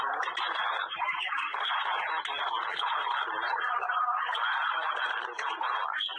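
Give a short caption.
Speech from an unclear recording of a phone conversation played back, the voices thin and telephone-like and hard to make out.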